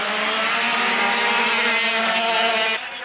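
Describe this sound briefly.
125cc two-stroke Grand Prix racing motorcycles at full throttle, a close, high-pitched engine note climbing gently in pitch.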